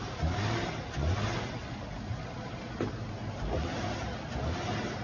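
V6 engine running in the engine bay, swelling in level a few times as it is run up, with a sharp click about two and a half seconds in. The engine rocks visibly on its mounts, the sign of a worn motor mount.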